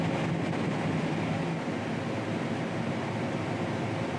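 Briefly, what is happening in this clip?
Combine harvester running while harvesting corn, heard from inside the cab.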